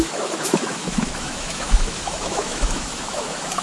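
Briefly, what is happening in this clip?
Water of a shallow stony river riffle trickling and rippling around an inflatable PVC boat.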